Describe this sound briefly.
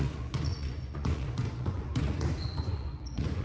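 A basketball dribbled on a hardwood gym floor.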